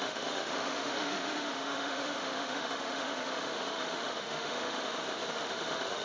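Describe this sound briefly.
Toyan 28cc (1.7 cu in) nitro-fuelled four-stroke miniature V8 running steadily through its stock mufflers, with a muffled, choked note: it sounds suffocating, as if it can't breathe.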